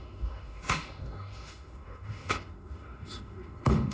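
Three sharp plastic clicks from a USB charging cable being unplugged and plugged back into the port of a rechargeable LED work light, with light handling noise between them; the last click, near the end, is the loudest.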